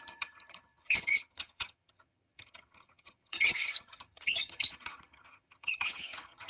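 A lovebird tossing and dragging a plastic clothes peg around inside a metal cooking pot: quick clicks and clatters of the peg against the pan, with clusters of short, high squeaky chirps five times.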